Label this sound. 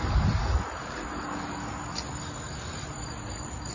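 insects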